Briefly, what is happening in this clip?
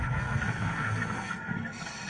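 Scuba diver breathing underwater through a regulator.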